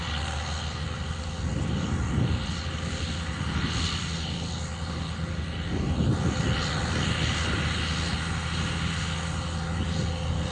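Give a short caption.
Case IH Magnum 335 tractor's engine running steadily under load, pulling a Vaderstad Spirit seed drill through the soil.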